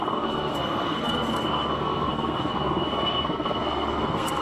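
Military helicopters flying low past: steady, loud rotor and turbine noise with a constant high whine over it.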